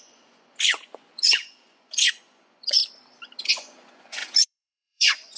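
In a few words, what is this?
monkey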